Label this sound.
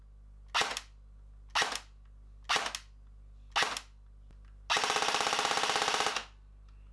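airsoft gun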